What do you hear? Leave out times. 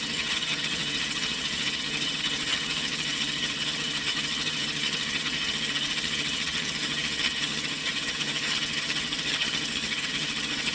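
The rebuilt two-stroke engine of a Honda UMK40 brush cutter, running steadily at about 2,400 rpm.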